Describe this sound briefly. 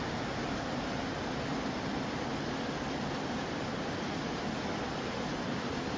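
Heavy rain pouring down steadily, a loud, even rushing hiss with no let-up.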